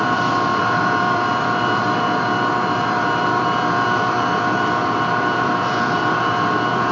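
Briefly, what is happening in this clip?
Steady hum of power-plant machinery: a constant drone made of several tones that hold one pitch, with no change in speed.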